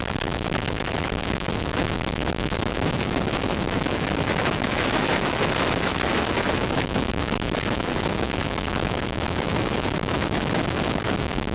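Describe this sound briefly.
Skydiving airflow blasting the camera's microphone.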